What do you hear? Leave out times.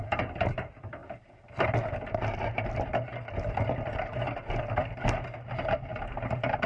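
Underwater sound picked up by a camera in its waterproof housing inside a crab trap: continuous muffled rattling, knocking and scraping as the trap and its wire bait holder are jostled by a sea lion tugging at the salmon-head bait, with two brief lulls.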